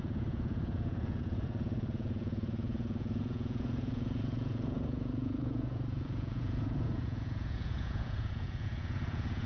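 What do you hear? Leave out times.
ATV engine running under way on a trail ride, a steady drone whose pitch rises and falls several times as the throttle opens and closes.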